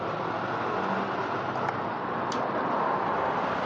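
Steady road traffic noise, with a couple of faint clicks near the middle.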